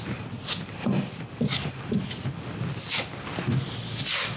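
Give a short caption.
Steel broad knife scraping and spreading joint compound over tape on a plasterboard wall: irregular short scrapes and light taps.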